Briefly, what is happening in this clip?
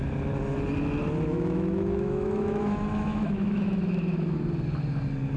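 Kawasaki ZX-6R's inline-four engine at racing speed, heard from onboard with wind rushing past.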